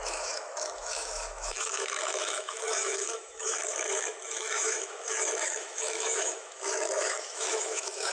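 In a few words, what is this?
metal file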